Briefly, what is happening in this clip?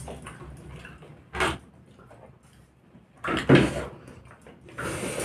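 Close-up eating sounds of people eating rice and fish curry by hand: short wet smacks and squelches of chewing and of fingers mixing rice with curry.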